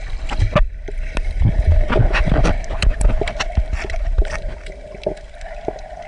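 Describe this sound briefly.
Water sloshing and gurgling around a handheld waterproof camera held just under and at the sea surface while snorkeling, over a steady hum, with scattered clicks and knocks of handling.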